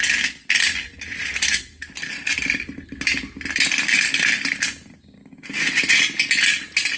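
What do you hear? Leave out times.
A heap of slate pencils being stirred, lifted and dropped by hand on a metal plate.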